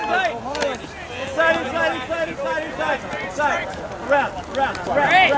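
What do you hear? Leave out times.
Several voices of players and sideline teammates shouting and calling out over one another during play, with no single clear speaker.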